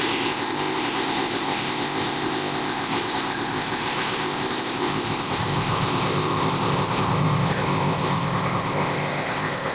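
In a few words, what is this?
chainsaw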